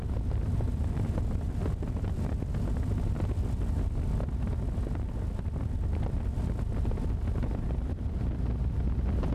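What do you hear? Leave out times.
Ercoupe's four-cylinder piston engine and propeller droning steadily in cruise flight, heard from inside the small cockpit with wind rushing over the microphone.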